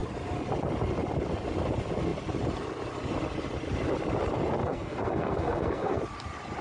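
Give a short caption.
Road traffic: a vehicle engine rumbles heavily.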